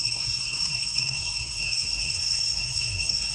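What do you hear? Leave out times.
A steady, high-pitched insect chorus that holds two even tones without pause over a low rumble, with a few faint clicks.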